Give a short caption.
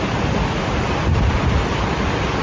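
Heavy tropical downpour hissing steadily, with a few short low gusts of wind on the microphone.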